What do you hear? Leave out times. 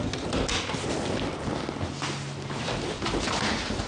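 Chiropractic adjustment on the upper back.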